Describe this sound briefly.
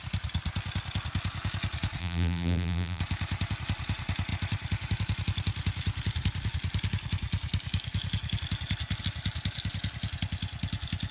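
Small motorcycle engine of a homemade three-wheeler idling steadily, with a quick, even beat of exhaust pulses.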